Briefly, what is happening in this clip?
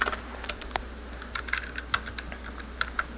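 Computer keyboard being typed on: a run of quick, irregular key clicks, over a steady low hum.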